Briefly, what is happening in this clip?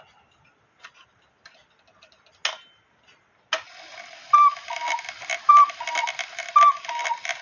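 One-day cuckoo clock ticking.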